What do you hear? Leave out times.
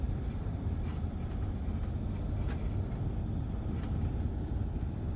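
A vehicle driving at road speed: steady engine and road noise, heaviest in the low end, with no breaks.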